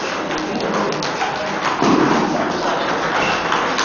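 Table tennis ball clicks: quick, sharp ticks of a ball bouncing on a table and off bats in a reverberant hall, with one louder thud about one and a half seconds in.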